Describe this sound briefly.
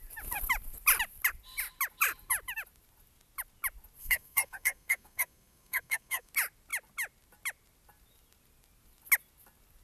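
Jackdaws calling.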